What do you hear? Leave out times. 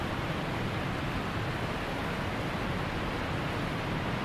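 A steady, even rush of noise, like a hiss.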